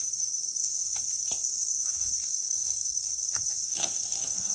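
Steady, high-pitched chorus of insects such as crickets or cicadas, the loudest thing throughout. Under it are a few soft rustles and light scrapes from hands cleaning soil off a picked mushroom's stem in dry leaf litter.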